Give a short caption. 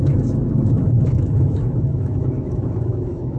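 Car driving along a paved road, heard from inside: a steady low rumble of engine and tyre noise.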